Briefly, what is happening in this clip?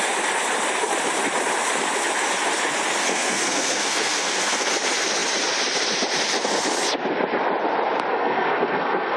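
Steady rush of fast-flowing, muddy flash-flood water running high down a desert wash.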